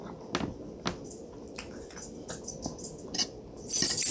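Soft chewing and mouth smacks with the lips closed. About four seconds in, a metal fork scrapes and clinks against a plate as it cuts into food; this high, ringing scrape is the loudest sound.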